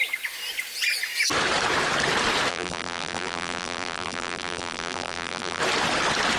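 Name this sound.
goose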